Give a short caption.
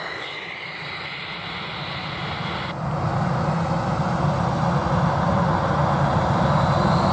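Airbus A320 jet engines spooling up to takeoff thrust for the takeoff roll.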